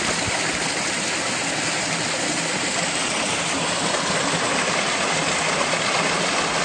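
Small forest creek tumbling down a rocky cascade: a steady, even rush of water, a little louder near the end.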